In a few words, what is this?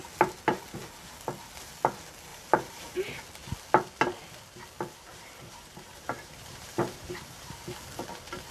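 frying onions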